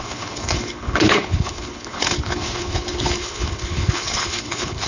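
Plastic bubble wrap crinkling and rustling as it is unwrapped by hand, with irregular crackles and a louder burst of crinkling about a second in.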